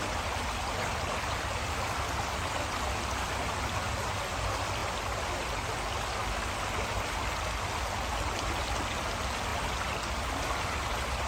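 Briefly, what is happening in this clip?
Creek water flowing, a steady even rushing with a low hum underneath.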